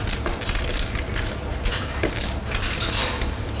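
Poker chips clicking against each other in many quick, irregular clicks, over a low steady room hum.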